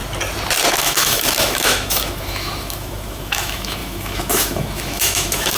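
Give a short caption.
Paper burger wrapper crinkling as it is handled, in two spells of rustling.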